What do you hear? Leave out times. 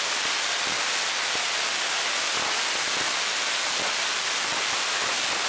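A 6-inch spark gap Tesla coil, powered by two 12,000 V 60 mA transformers, running continuously, its purple streamers arcing off the breakout point atop the toroid. A loud, dense, steady crackling hiss of sparks with no breaks.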